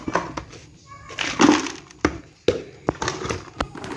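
Plastic flower pots handled and knocked, with scattered sharp clicks and taps. There is one louder rustling scrape of potting mix about one and a half seconds in.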